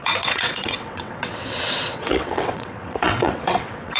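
Metal spoons and a ladle clinking and scraping against stainless steel bowls as iced fruit punch is ladled out and eaten, in scattered light clicks that come a little thicker near the end.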